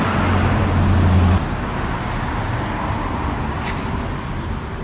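City street traffic noise: a deep vehicle engine hum that stops abruptly about one and a half seconds in, leaving a quieter steady traffic hiss.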